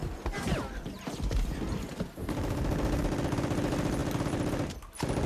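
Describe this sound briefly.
Rapid machine-gun-style gunfire sounds.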